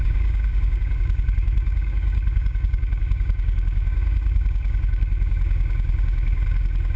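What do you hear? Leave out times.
Can-Am ATV engine idling steadily, heard from a camera mounted on the machine.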